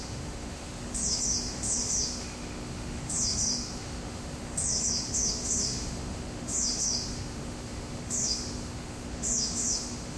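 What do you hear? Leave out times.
Stream water rushing over rocks below a small waterfall, a steady even noise.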